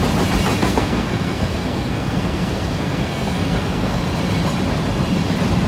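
Covered hopper cars of a BNSF grain train rolling past at speed: loud, steady noise of steel wheels running on the rails.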